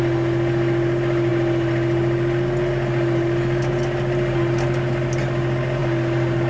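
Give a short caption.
Compact loader tractor's engine running at a steady, unchanging throttle as the tractor drives along.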